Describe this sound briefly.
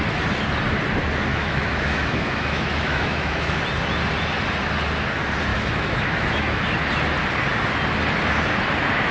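Steady outdoor background noise with a low, even hum underneath, unchanging throughout.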